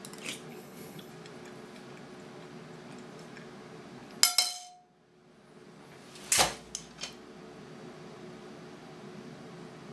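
A metal spoon drops into a cereal bowl with a sharp clatter and a brief ring, after a few light clinks of spoon on bowl. About two seconds later comes a heavy thud as a head falls face-first onto the bowl of cereal and milk on the desk, followed by a small knock.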